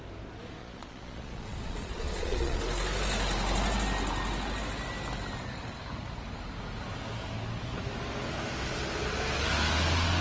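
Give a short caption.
Motor traffic in a street.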